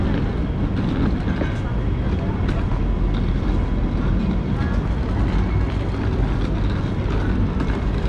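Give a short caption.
Busy city street ambience: scattered chatter of passers-by over a steady low rumble of traffic.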